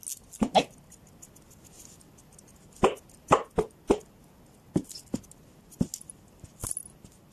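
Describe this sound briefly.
Grooming scissors snipping through a dog's thick coat: about ten sharp metallic snips at an irregular pace, some in quick pairs.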